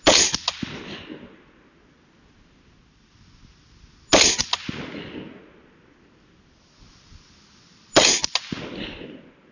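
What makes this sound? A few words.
rifle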